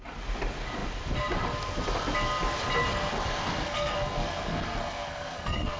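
Steam locomotive moving slowly close by, with a steady hiss of steam, rail clatter, and high squealing tones that come and go.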